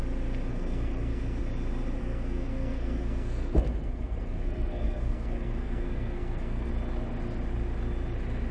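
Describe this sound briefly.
Diesel engine of a JCB telehandler heard from inside its cab, running steadily as the machine drives slowly under the load of a lifted shipping container.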